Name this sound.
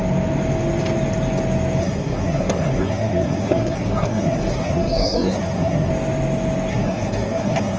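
chicken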